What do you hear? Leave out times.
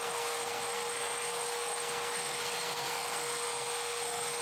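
Vacuum cleaner running steadily, a constant rush of air with a steady whine, as its hose sucks up clumps of cut hair from a wooden floor.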